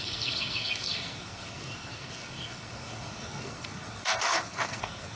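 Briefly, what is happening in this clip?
A glass bowl clinks on a metal serving tray.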